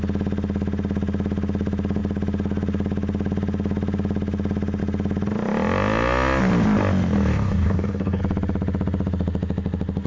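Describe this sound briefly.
KTM RC 200's single-cylinder engine idling steadily through an aftermarket SC Project-style stainless slip-on exhaust, with a deep bass note.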